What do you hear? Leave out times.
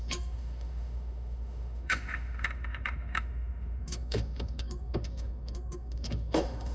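Steel sockets and a ratchet being handled and fitted onto a ceiling fan motor's nut: scattered metallic clinks and clicks over a low, steady hum.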